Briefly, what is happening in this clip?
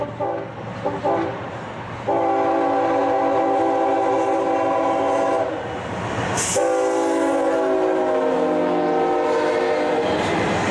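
The multi-chime air horn of a Norfolk Southern freight's lead locomotive, a GE ES40DC.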